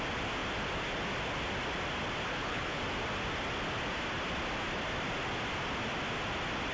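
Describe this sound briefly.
Loud, steady static hiss from a shortwave web SDR receiver in FM mode as it is tuned across the bands, with no station coming through.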